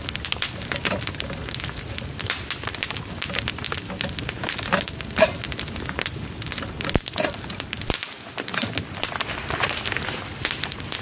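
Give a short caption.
Open wood campfire crackling and popping.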